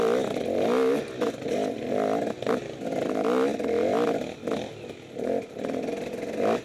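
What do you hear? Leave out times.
Enduro dirt bike engine revving up and down, blipped on and off the throttle on a slow, rough singletrack, with a couple of sharp knocks of impacts early on.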